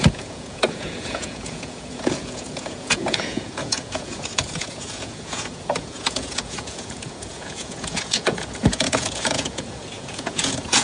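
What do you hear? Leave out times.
Retainer clip being worked back onto the thermostat housing and coolant crossover pipe of an R56 Mini Cooper S's N14 engine: scattered clicks, taps and scrapes of the clip against the housing and nearby parts.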